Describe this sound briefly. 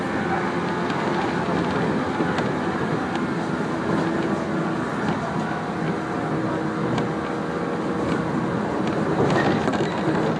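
Inside a 115-series electric train running along the line.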